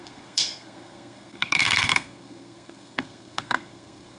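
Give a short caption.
Keys of a CoolKiller CK98 gasket-mounted mechanical keyboard being pressed.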